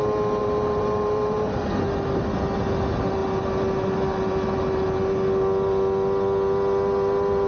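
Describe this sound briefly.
Sport motorcycle engine running at a steady highway cruise, with a constant rush of wind and road noise.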